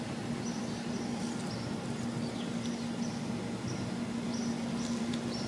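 Short high-pitched chirps from a small animal, in groups of two or three, recurring every second or so over a steady low hum.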